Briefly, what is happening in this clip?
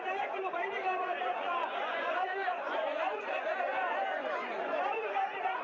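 A large crowd of people talking at once: a steady, dense hubbub of many overlapping voices, with no single speaker standing out.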